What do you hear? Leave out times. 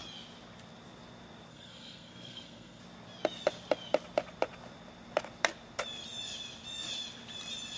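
An egg tapped sharply against the rim of a mixing bowl to crack it.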